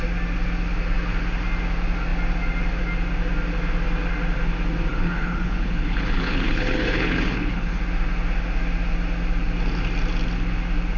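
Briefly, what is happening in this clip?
Tow truck engine idling steadily.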